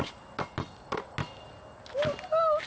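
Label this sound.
basketball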